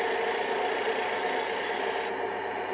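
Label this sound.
wood lathe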